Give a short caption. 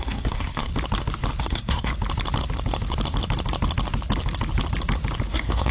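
Small electric motor turning the tin-can drum of a model concrete mixer on a miniature tractor trailer, running with a steady, fast rattling buzz.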